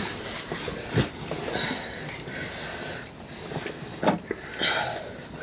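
Low-level room sound with faint, brief vocal sounds from a small child and a couple of soft knocks.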